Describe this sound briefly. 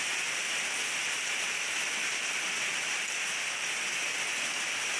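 Heavy rain mixed with hail falling hard, a steady, loud hiss of water and ice hitting the ground and roofs.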